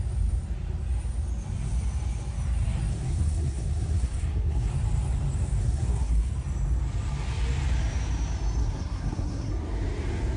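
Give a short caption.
The Mirage volcano show's eruption: its gas-fed fire jets and fireballs make a loud, deep, steady rumble with a noisy roar over it.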